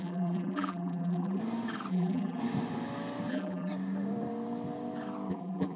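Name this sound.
race car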